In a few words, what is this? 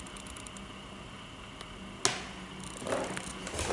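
footsteps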